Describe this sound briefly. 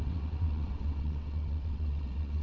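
Steady low rumble.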